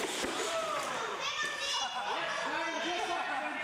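Radio-controlled monster trucks racing on a concrete floor, a loud rushing whir of motors and tyres that began just before and carries through the first half. From about one and a half seconds in, excited voices, children among them, call out over it as the race finishes.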